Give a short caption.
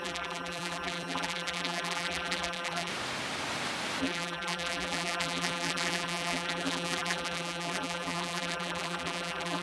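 Tall alpine waterfall cascading down a rock face, a loud, steady rush of white water heard close up.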